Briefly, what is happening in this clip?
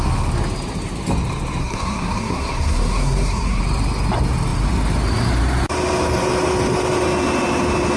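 Heavy diesel dump truck engines running while their raised beds tip loads of soil out.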